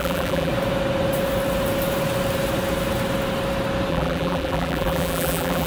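Steady machinery hum and air noise with one constant mid-pitched tone.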